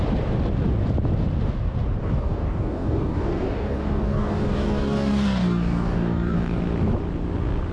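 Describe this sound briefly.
Steady wind rush on the microphone of a camera riding on a moving bicycle.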